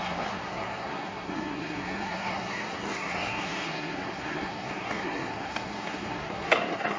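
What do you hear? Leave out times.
Diesel engines of Volvo excavators running steadily as they dig and load tipper trucks. A few sharp knocks cut through.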